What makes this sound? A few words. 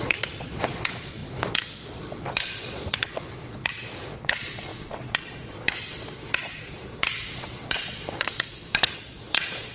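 sticks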